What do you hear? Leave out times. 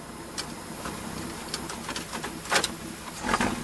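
Truck engine running.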